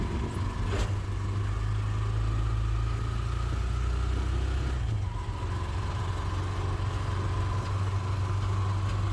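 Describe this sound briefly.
A Philippine tricycle's motorcycle engine running steadily, heard from inside the sidecar.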